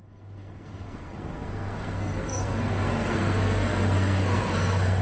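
City street traffic noise with a steady low hum, fading in from silence over the first couple of seconds.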